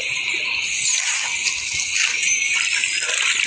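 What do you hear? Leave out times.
Light splashing of shallow water and rustling of bankside grass as hands work at the water's edge.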